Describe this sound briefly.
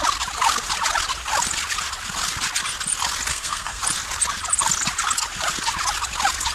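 Plastic cling film peeling off its roll as it is stretched round tree trunks, giving a faint, irregular crackling with a few thin high squeaks.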